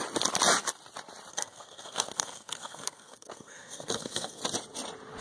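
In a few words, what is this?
paper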